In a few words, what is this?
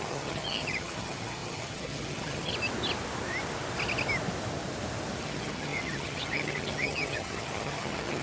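bird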